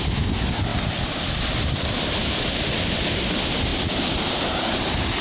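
Ocean surf breaking on a sandy beach, a steady rushing wash of waves at high tide, with wind buffeting the microphone in uneven low rumbles.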